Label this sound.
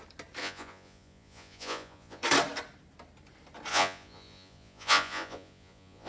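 metal shrinker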